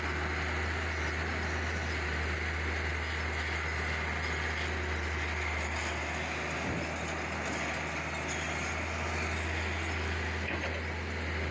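Diesel engine of a loaded UD Nissan dump truck running as it drives off over dirt, a steady low rumble, with a brief thump about six and a half seconds in.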